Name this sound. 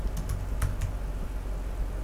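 keyboard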